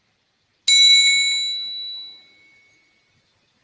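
A metal triangle struck once about a second in, giving a bright, high ring that fades away over about a second and a half.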